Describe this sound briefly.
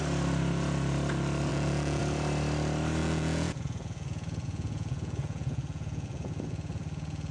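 Motorcycle engine running steadily while riding a dirt track.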